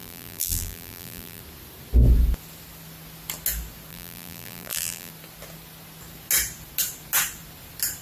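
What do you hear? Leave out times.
Small magnet balls snapping and clicking together as slabs of them are pressed into place on a magnet-ball model, about a dozen separate sharp clicks.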